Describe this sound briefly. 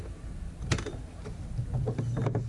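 Low wind rumble on the microphone and water against a kayak hull. Over it come scattered sharp clicks and knocks as a fishing rod and a freshly caught squid on its jig are handled in the kayak.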